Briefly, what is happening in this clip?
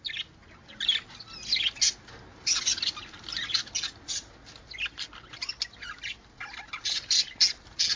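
Budgerigars chattering in breeding-season calls: a dense, unbroken stream of quick chirps, squawks and warbles, the excited courtship chatter used to bring budgies into breeding condition.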